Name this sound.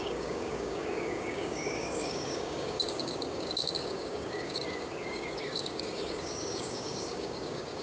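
drone, birds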